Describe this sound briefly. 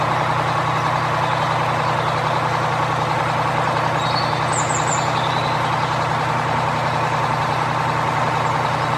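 Heavy truck's diesel engine running steadily at idle.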